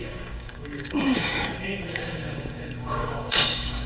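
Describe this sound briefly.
Metal clinks from a cable machine's weight stack as it is handled.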